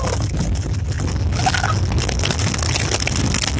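Ground fireworks barrage firing: a dense, continuous crackle of bursting charges over a steady low rumble.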